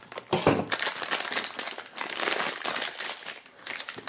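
Black foil blind bag crinkling in the hands as it is drawn out of its cardboard box and handled, in an irregular run of crackly rustles that is loudest about half a second in.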